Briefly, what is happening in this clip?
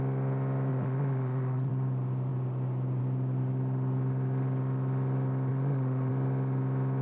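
Inline-six engine and exhaust of a 1992 Mercedes 190E, heard from inside the cabin at a steady highway cruise: a loud, even drone that holds one pitch, the engine running on all six cylinders with its misfire fixed.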